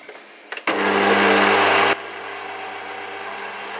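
Kenwood stand mixer switched on, its beater mixing flour into cake batter: the motor starts about a second in, louder for the first second, then settles to a steady, quieter hum.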